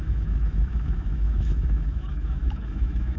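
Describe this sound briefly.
ATV engine running steadily as the machine rides along a grassy trail, recorded close up from a camera mounted on the quad, with a heavy low rumble.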